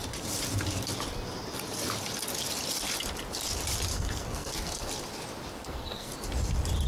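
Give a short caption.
Plastic-bottle tape cordage rustling and scraping as it is pulled tight and wrapped diagonally around a pallet-wood joint in a lashing, in several spells.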